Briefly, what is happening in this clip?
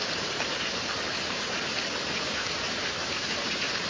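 Gentle rain falling steadily, an even hiss of many drops with an occasional slightly louder drop.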